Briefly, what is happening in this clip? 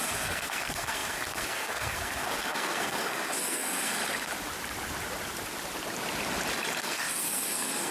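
Small waves washing through a layer of slush ice at the shoreline.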